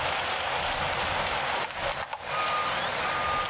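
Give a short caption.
Reversing alarm of a site vehicle sounding a run of short, evenly repeated beeps over steady work-site noise.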